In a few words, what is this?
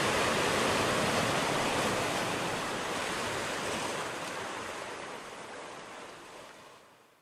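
noise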